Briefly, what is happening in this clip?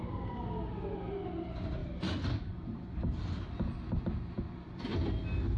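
An electric train's motor whine falling in pitch as it brakes to a stop at a platform, over a low running rumble.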